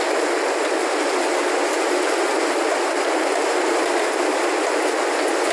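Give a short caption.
Heavy rain falling steadily: an even, unbroken hiss of downpour.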